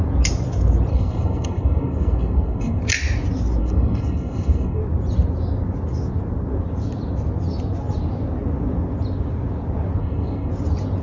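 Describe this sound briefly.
CJRB Feldspar folding knife being handled, its D2 steel blade flicked open and snapped shut.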